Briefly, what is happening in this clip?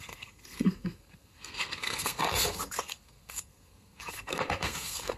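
Pages of a hardcover photo book being turned by hand.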